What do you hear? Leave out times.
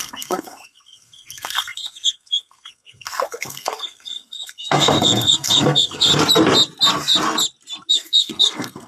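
Ducklings peeping over and over in high, short calls while paddling and splashing in shallow water.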